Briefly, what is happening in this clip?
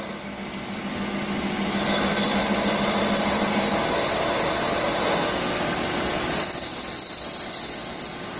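CNC lathe machining a groove in a spinning metal workpiece with a G75 grooving cycle under flowing coolant: steady machine running with several held tones.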